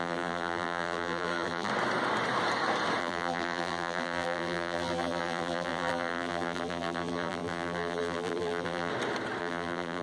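Mantua 2-8-2 model steam locomotive and its string of hopper cars running past on the track: a steady, close rattle of small metal wheels on the rails with fine rapid clicking, a little louder about one and a half to three and a half seconds in.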